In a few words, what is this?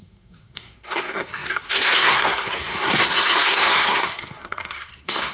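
squeeze bottle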